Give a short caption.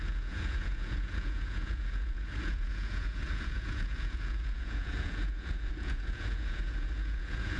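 ATV engine running under heavy wind buffeting on the microphone.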